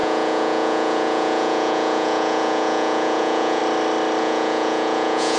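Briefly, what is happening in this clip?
Spray gun hissing in short bursts.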